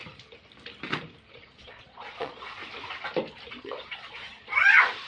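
Water from a garden hose and a poured mug splashing and trickling onto a concrete floor, an uneven splashing. Near the end, a loud, short high cry cuts in.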